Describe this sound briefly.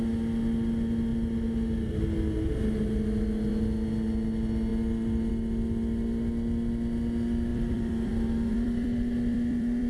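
Sportbike engine running at steady high revs while riding at speed, heard from on the bike with wind rumbling on the microphone.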